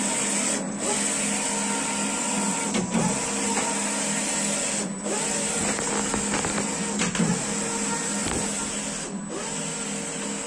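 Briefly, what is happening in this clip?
Wide-format inkjet printer printing.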